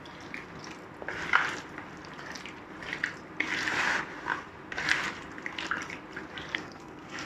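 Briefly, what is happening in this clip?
Chicken pieces being mixed by hand in a thick, wet marinade with cornflour: irregular squelching and sticky clicking over a faint steady hum.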